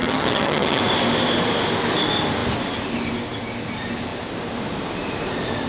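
ČD class 742 diesel-electric locomotive rolling in with its passenger train and braking to a stop: a steady rumble and engine hum under thin, high squeals from the brakes and wheels, with one long high squeal from about two seconds in until near the end.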